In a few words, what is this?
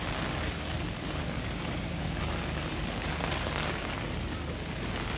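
wind and water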